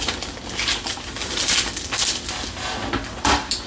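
Clear plastic bag crinkling as a CGC-graded comic slab is handled and pulled from it, with a sharp knock about three and a half seconds in and a smaller one just after.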